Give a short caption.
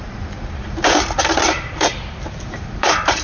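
Small metal parts and tools clinking and clattering in a few short flurries.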